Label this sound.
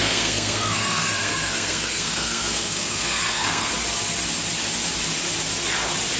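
pressure washer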